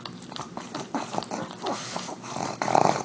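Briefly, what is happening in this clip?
A pug snorting and slurping in irregular bursts as it licks and chews spray cheese out of a rubber KONG toy, its short snout pressed into the toy's opening.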